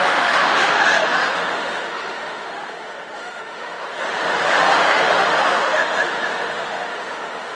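A large arena audience laughing: a loud burst at the start that slowly dies down, then a second swell of laughter about four seconds in that fades again.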